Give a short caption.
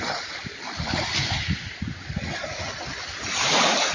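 Small waves washing onto a pebbly shore.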